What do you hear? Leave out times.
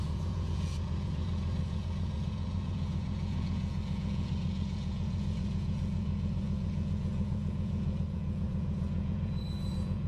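Freight train of loaded coke hoppers rolling past with a steady low rumble and hum, and a few short, high wheel squeals.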